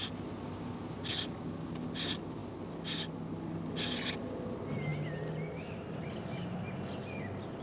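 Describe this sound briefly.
House sparrow nestlings begging in the nest.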